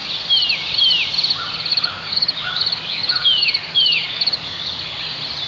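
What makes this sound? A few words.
turkey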